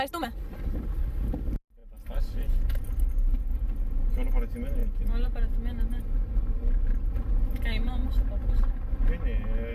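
Skoda car driving along, heard from inside the cabin: a steady low rumble of engine and road noise, which starts abruptly after a brief break about one and a half seconds in.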